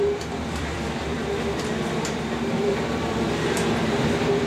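Container crane's hoist machinery running as the spreader is lowered onto a container, heard from inside the operator's cab: a steady mechanical hum with a whining motor tone and a few faint ticks.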